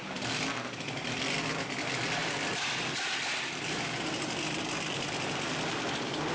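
Subaru Impreza rally car's flat-four engine running as the car rolls slowly past, its note loud and fairly steady.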